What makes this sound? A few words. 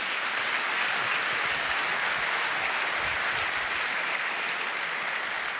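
applause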